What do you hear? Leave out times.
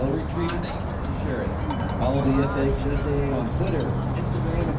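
Indistinct voices of several people talking, with no clear words, over a steady low hum.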